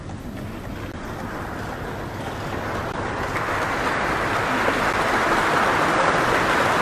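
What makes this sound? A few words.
applause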